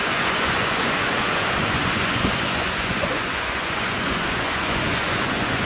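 Small sea waves breaking and washing onto a sandy shore in a steady hiss of surf, with wind rumbling on the microphone.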